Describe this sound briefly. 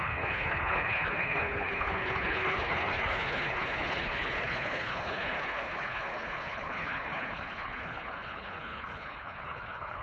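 Pratt & Whitney PW4000 turbofans of a Boeing 777-200ER landing.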